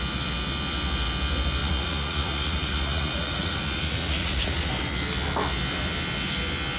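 CNC CW2 rotary tattoo machine with a needle cartridge running steadily as it lines into skin, an even electric buzz. A faint tap about five seconds in.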